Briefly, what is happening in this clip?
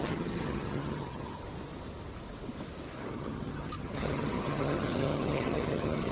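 Ocean surf breaking and washing in the shallows, with wind buffeting the microphone.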